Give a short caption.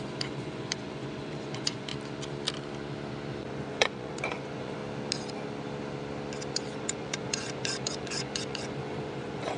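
Kitchen knife dicing tomatoes on a wooden cutting board.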